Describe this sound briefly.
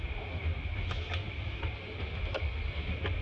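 Forest ambience: a steady high insect drone over a low rumble, with scattered sharp clicks and ticks.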